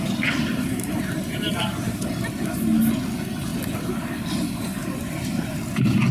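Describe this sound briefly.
Indistinct background voices and hubbub echoing in a large hall, swelling louder a few times with nearby talk, with a few scattered faint clicks.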